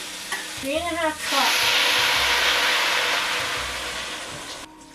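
Hot seared beef chunks and their pan juices hitting a hot steel pot of potatoes and carrots, sizzling loudly for about three seconds and then dying down.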